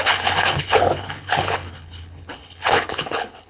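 Hands tying off an inflated green latex twisting balloon: irregular rubbing and rustling of the latex, with a sharp click about three seconds in.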